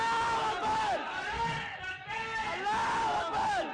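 A man shouting slogans into a microphone over a public-address system, in long high-pitched calls that rise and fall, with a crowd shouting along.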